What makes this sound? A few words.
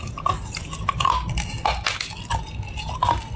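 ice crunching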